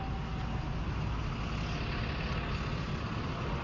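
Truck engine idling: a steady, unchanging low rumble.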